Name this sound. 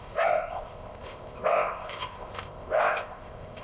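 dog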